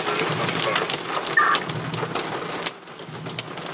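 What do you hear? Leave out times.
Hail and rain pelting a car's roof and windshield, heard from inside the car as a dense patter of sharp hailstone ticks over the rush of rain.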